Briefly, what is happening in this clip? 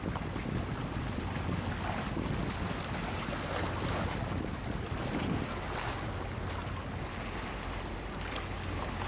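Wind buffeting the microphone over water washing against the shore, in uneven gusts, with a steady low hum underneath.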